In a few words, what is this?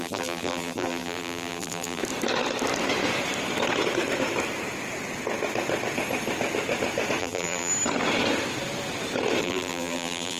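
fireworks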